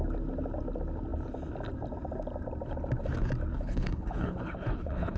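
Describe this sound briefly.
Heard underwater: a diver's breathing bubbles gurgling and crackling, over a low hum with faint steady tones that come and go and scattered small clicks.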